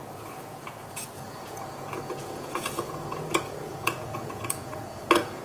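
Small screwdriver turning the spring-loaded screws back into a Powercolor Red Devil RX580 graphics card's metal backplate: a string of light, irregular clicks and ticks of metal on metal, the loudest near the end.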